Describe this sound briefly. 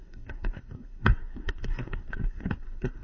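Footsteps on a hardwood floor, mixed with knocks and rubbing from a body-worn camera jostling as someone moves fast.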